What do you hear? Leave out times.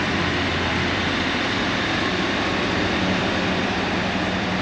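Northern Class 156 diesel multiple unit pulling away.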